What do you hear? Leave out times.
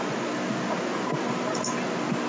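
Computer mouse clicks.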